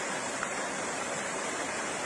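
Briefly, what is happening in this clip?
Steady rush of flowing water, an even hiss with no rhythm or tone.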